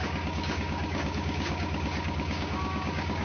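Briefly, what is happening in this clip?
Small four-stroke engine running steadily, driving a chaff cutter while green fodder is fed into it.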